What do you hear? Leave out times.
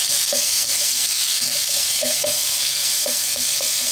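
Ginger-garlic paste sizzling in hot oil in a nonstick pan.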